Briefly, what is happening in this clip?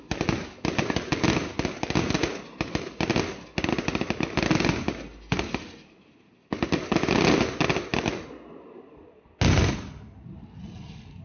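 Fireworks display.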